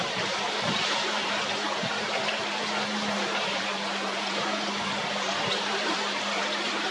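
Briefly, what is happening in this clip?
Steady rush of flowing river water.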